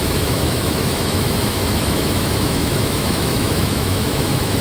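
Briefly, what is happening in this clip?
Steady rushing noise of paint-shop machinery in a car body plant, with no distinct events.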